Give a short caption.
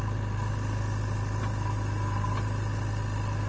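Diesel engines of a JCB 3DX backhoe loader and a Mahindra 475 DI tractor running steadily as the backhoe digs soil and swings its loaded bucket over the tractor trolley, with a few light knocks.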